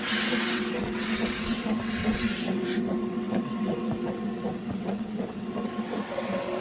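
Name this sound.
steam locomotive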